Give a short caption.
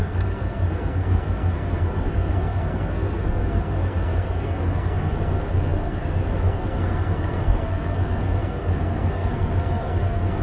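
Low engine and tyre rumble heard inside a car's cabin as it drives slowly up the ramp and onto a ferry's car deck.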